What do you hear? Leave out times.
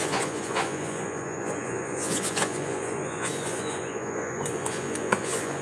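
Room tone with a steady low hum and a faint high whine, broken by scattered light clicks and short scratchy rustles of desk work.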